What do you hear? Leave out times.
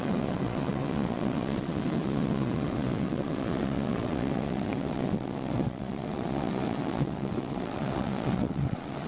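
Ocean surf breaking and washing up the sand in a continuous rush, with wind buffeting the microphone.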